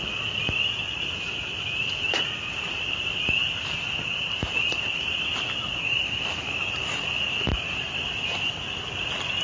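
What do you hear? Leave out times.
A dense, steady chorus of spring peeper frogs, many high peeping calls blending into one shrill band. The chorus of early spring, heard in the evening.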